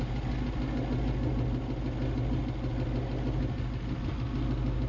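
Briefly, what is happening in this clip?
1957 Chevy Bel Air's engine idling steadily, fed from a temporary gravity fuel bottle during its revival.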